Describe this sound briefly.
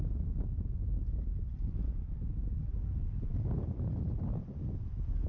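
Wind buffeting the microphone as a loud, steady low rumble, with sea waves washing against the rocks underneath.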